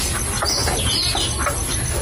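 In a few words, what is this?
rooster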